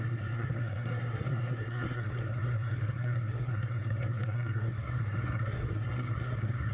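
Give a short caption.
Triumph Thunderbird Storm's 1700 cc parallel-twin engine running steadily at cruising speed.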